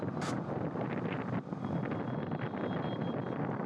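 Wind rushing over a rider's microphone on a moving two-wheeler in traffic, with engine and road noise beneath. It is steady throughout, with a brief hiss about half a second in.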